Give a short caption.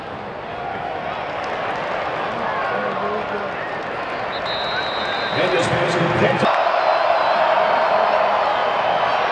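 Football stadium crowd.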